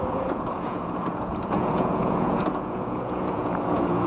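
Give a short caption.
Road traffic heard from a moving bicycle: steady road and wind noise, with cars and motorcycles going by and faint engine tones rising and falling as they pass.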